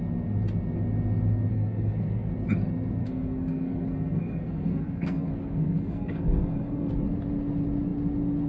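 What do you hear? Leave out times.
Airbus A320 cabin noise while taxiing: a steady engine hum and rumble.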